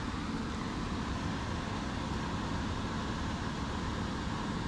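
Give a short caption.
Air handler's replacement PSC blower motor running steadily and pushing air through the cabinet, with the system on emergency heat.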